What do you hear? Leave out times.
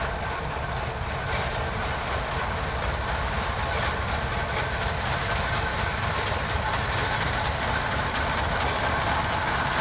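1928 Climax geared steam locomotive working a train uphill toward and past the listener, growing steadily louder as it comes closer. Its running carries a steady whine, with occasional sharp clicks over it.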